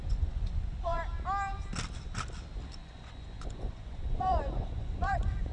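A drill commander shouting long, drawn-out marching commands twice, with a few sharp knocks of rifles being brought up in the manual of arms, over a steady low rumble.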